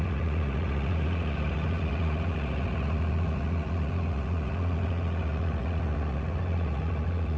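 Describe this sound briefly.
Diesel engine of a wooden abra water taxi running steadily as the boat crosses the creek, a deep, even drone.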